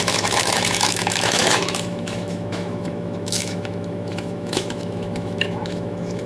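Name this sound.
card pack wrapper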